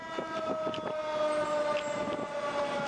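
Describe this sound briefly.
Fire engine's mechanical Q2 siren winding down, one long tone whose pitch falls slowly and steadily as the rotor coasts to a stop. A few short clicks and knocks sound over it.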